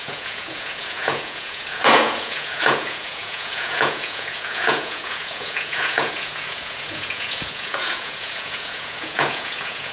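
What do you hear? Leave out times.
A whole fish deep-frying in a pan of oil, with a steady sizzle.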